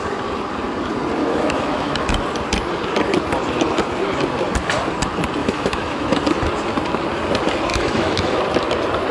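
H0-scale model train running, with its wheels giving sharp, irregular clicks over the rail joints and track, heard from a camera carried on the train. Under it is the steady murmur of a busy exhibition hall.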